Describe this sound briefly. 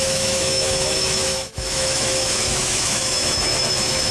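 E-flite Blade 400 electric RC helicopter in flight: a steady whine of its electric motor and drivetrain with the spinning rotor, holding one pitch.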